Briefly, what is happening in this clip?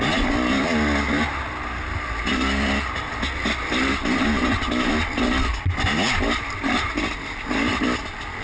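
Enduro dirt bike engine revving up and down repeatedly as the bike is ridden over rough ground, heard from a helmet-mounted camera, with low wind rumble on the microphone.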